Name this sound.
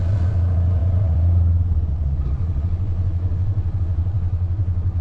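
UTV engine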